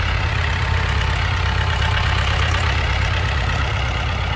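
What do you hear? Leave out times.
Engine of a vehicle running steadily at low speed as it tows a wheeled wooden chicken coop across a pasture: an even, low drone.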